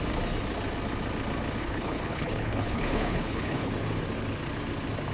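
Diesel engine of a wheeled loader running steadily as the machine drives slowly with a pallet of stone on its forks, with a faint high whine over the engine hum.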